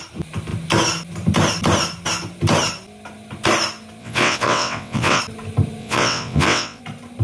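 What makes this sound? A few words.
nail gun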